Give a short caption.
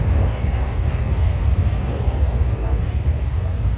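Airbus A380's four Rolls-Royce Trent 900 turbofans on final approach, passing low overhead.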